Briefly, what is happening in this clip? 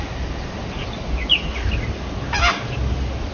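Flamingos honking: short calls repeated irregularly throughout.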